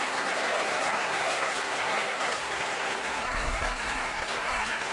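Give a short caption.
Concert audience applauding.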